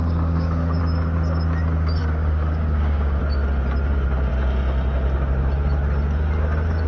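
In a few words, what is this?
diesel engine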